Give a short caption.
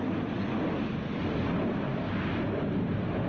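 China Southern Airbus A321 jet engines at go-around thrust as the airliner passes overhead and climbs away. It makes a loud, steady jet rumble.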